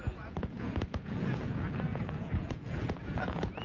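Aerial firework shells bursting in an irregular run of sharp bangs, about a dozen in four seconds, over a continuous low rumble from the display.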